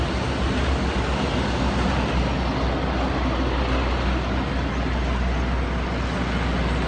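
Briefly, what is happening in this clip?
Steady machinery noise on an airport apron.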